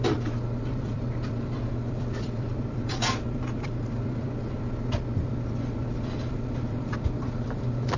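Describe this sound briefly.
Steady low hum of kitchen machinery, with scattered sharp clicks and taps of a knife and gloved hands working raw beef tenderloin on a plastic cutting board.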